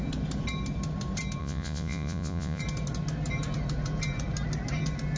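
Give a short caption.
Freight train passing close by: a loud, steady rumble of wheels and cars.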